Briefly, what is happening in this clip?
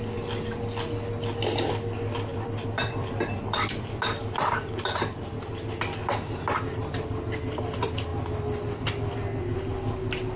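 Cutlery and dishes clinking.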